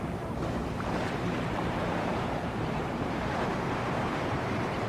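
Small waves lapping and washing on a calm sea, a steady wash that rises and eases irregularly, with a low rumble of wind on the microphone.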